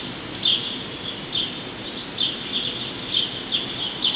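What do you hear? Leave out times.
Many small birds chirping continuously in a dense, high chatter.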